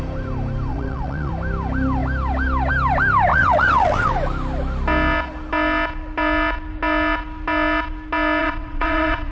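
A siren wailing up and down in quick arcs, over a low drone; it speeds up and grows louder toward its end. About four and a half seconds in, it gives way to a loud pulsing alarm tone of one steady pitch, beeping about twice a second.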